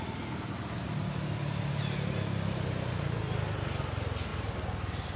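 A low, steady engine hum that grows louder about a second in, with a short falling bird chirp near the start.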